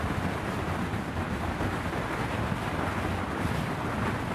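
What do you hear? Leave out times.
Wind rushing steadily over the microphone of a motorcycle riding at highway speed, with the noise of the ride and passing traffic underneath.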